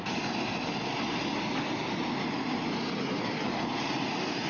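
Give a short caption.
High-pressure blasting jet hissing steadily as corroded guardrail bolts are blasted clean.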